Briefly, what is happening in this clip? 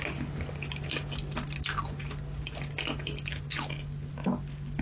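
Close-miked chewing of a mouthful of donut, with irregular wet mouth clicks and smacks.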